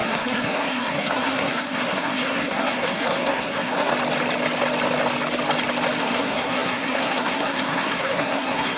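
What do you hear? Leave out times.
A thick stream of water gushing steadily from a large pipe outlet and splashing into a concrete tank, over a constant low hum.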